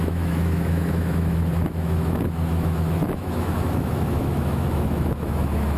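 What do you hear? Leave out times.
Steady low engine drone and road rush from an open-top vehicle at highway speed, with wind buffeting the microphone.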